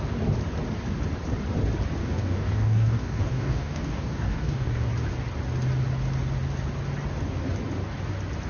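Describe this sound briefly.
Steady rain pattering on nearby surfaces, with low rolling thunder.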